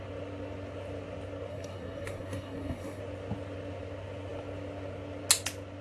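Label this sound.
relay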